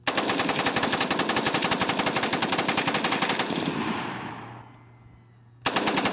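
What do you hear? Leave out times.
HK21 belt-fed machine gun firing on full auto in four bursts of rapid shots.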